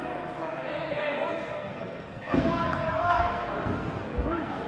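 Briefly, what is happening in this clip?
Indistinct chatter of players echoing in a large gymnasium, with rubber dodgeballs bouncing and smacking on the hardwood court; a few sharp ball impacts stand out.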